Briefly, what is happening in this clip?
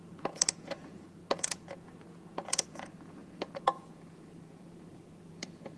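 Screwdriver clicking against the steel screws and metal flange of a garbage disposal's discharge tube as the screws are tightened.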